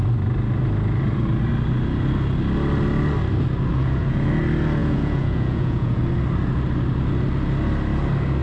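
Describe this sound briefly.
Quad bike (ATV) engine running as it rides along a dirt track, its pitch rising and falling a few times with the throttle.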